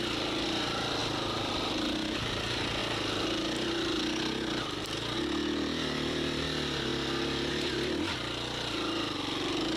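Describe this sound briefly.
KTM 350 EXC-F single-cylinder four-stroke dirt bike engine running under way, its pitch rising and falling with the throttle.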